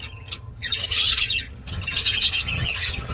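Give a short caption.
Several budgerigars chattering with fast, overlapping chirps and squawks, with a few dull knocks mixed in.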